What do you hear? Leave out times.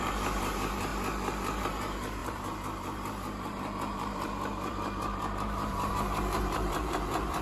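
Yamaha Tri-Z 250's two-stroke single-cylinder engine idling steadily.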